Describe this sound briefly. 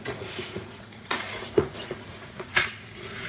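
Small plastic toy car handled on a wooden floor: four separate sharp knocks and clicks.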